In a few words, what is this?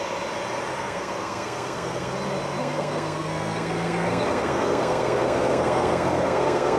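jet engine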